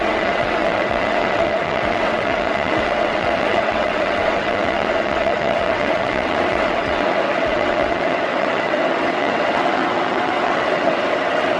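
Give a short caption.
Immersion (stick) blender running steadily at medium-low speed with its head held at the bottom of a tall beaker, emulsifying soy milk and oil into vegan mayonnaise. A continuous motor whine with a churning blend.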